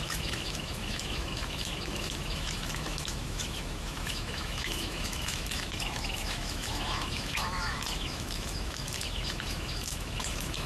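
Hands scraping and scooping loose dry soil and leaf litter, with scattered light clicks and crackles.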